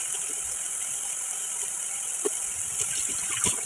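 Sliced mushrooms sizzling in oil and their own released water in an iron wok, a steady hiss with two small pops in the second half. The liquid is still cooking off before the mushrooms begin to brown.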